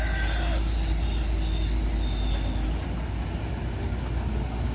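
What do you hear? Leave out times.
Diesel engine of a CAT 320D long-arm excavator running steadily under load as the boom lifts a clump of weeds and the machine swings, a deep even rumble.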